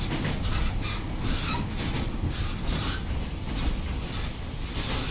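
Cabin running noise of a JR 415 series electric multiple unit under way: a steady low rumble from the wheels and running gear, with a stream of short rattles and clicks several times a second.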